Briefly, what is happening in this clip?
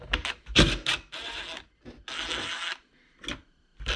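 Hand tools undoing the last bolts and screw that hold a dirt bike's plastic air filter box to its subframe. There are irregular clicks and knocks, and two longer stretches of dense rattling.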